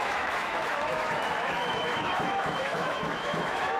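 Football crowd cheering and applauding a goal, with shouting voices mixed into the clapping.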